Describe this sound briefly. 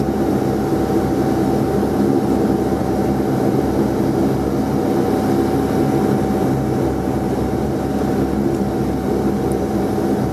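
Saab 340B's General Electric CT7 turboprop engines running steadily while the aircraft taxis, heard inside the cabin: an even drone with a constant high whine over it.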